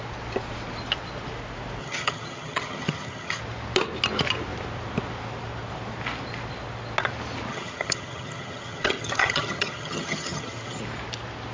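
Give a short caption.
Small hatchet splitting kindling: sharp knocks of the steel blade striking and biting into wood, at irregular intervals and sometimes several in quick succession.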